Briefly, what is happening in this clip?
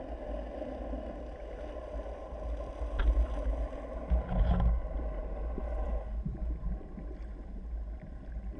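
Underwater ambience: a steady, muffled low rumble of water.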